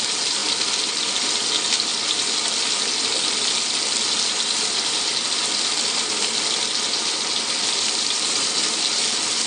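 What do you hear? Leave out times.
Vegetable skewers and a flat slab frying in hot oil in a black frying pan, sizzling steadily with a fine crackle.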